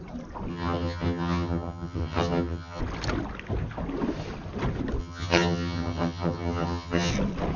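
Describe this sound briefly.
Wind gusting over the microphone and chop slapping against a small boat's hull, with scattered clicks and knocks as bait and tackle are handled.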